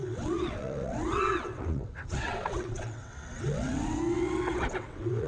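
Racing quadcopter's Emax RS2205S 2300kV brushless motors and HQ 5040 tri-blade props whining in flight. The pitch rises and falls repeatedly with throttle punches and cuts, holding high for a stretch in the second half.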